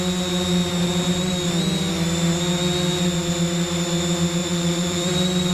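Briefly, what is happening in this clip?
3DR X8 coaxial octocopter's electric motors and propellers droning steadily, heard from on board the aircraft, with a high electric whine over the buzz. The pitch wavers briefly a few times as the motors change speed to hold position.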